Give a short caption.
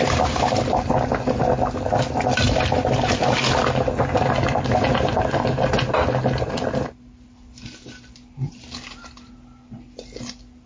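A pot of mung bean soup bubbling at a simmer.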